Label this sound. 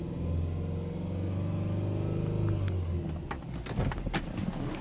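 car engine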